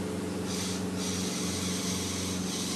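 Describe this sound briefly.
Off-road 4x4 engines revving up and down again and again, working under load as a Suzuki Jimny crawls over boulders on a tow strap.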